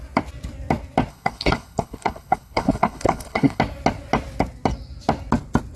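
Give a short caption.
Cleaver mincing boiled pork on a chopping board.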